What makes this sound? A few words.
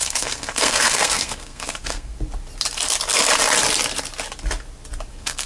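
foil wrapper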